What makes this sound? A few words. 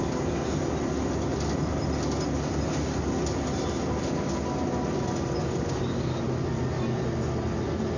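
bus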